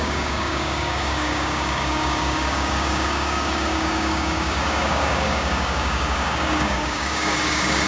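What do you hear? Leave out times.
Terex/Yanmar TC125 crawler excavator running and tracking across concrete: a steady diesel engine hum with a constant high whine over it, and a few short knocks and clanks along the way.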